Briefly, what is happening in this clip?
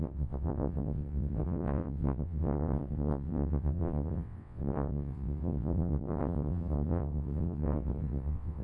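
Wind buffeting a camera microphone.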